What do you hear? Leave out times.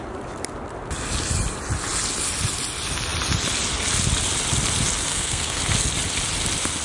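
Sausages and asparagus frying in a cast iron skillet over a campfire.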